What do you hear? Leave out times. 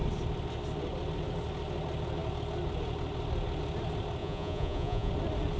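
An engine running steadily at idle, an even hum that holds the same pitch throughout, with a few faint clicks.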